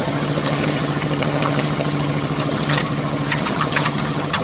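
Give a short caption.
A small engine running steadily at an unchanging pitch, with scattered splashing from fish thrashing in a net in shallow water.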